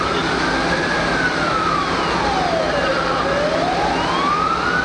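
Emergency vehicle siren in a slow wail. It is highest about a second in, falls to its lowest a little past three seconds, and climbs again near the end, over steady background noise.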